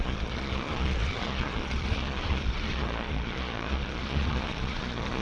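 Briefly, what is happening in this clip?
Wind buffeting a bike-mounted action camera's microphone over the rumble and crunch of mountain bike tyres rolling on a gravel dirt road, steady throughout.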